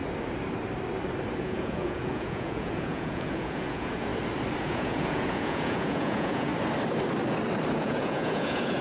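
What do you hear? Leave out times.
ЭП20 electric locomotive and its passenger coaches passing at speed.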